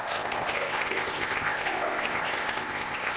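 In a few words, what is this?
audience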